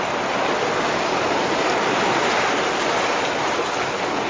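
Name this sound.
surf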